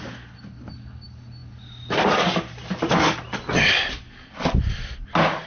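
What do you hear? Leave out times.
Unpacking a new air needle scaler: irregular rustling and knocking of the cardboard box, plastic bag and tool being handled, with a steady low hum underneath.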